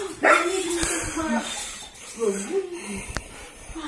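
A large shaggy dog whining in a few short, pitched cries, excited at greeting its returning owner, with a single sharp click late on.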